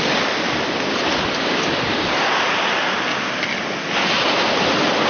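Ocean surf washing onto the shore, a steady hiss of breaking water that swells louder about three and a half seconds in as a bigger wave comes in.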